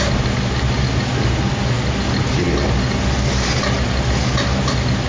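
Industrial sewing machine running as a seam is stitched: a steady motor hum with a few light clicks now and then.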